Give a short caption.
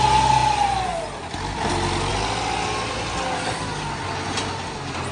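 Diesel tractor engine working under load as its front blade pushes soil.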